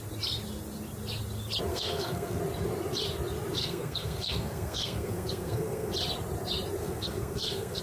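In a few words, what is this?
bird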